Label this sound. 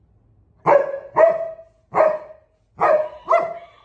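dog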